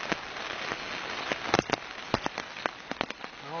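Rain falling steadily, with frequent sharp taps of single large drops landing among it.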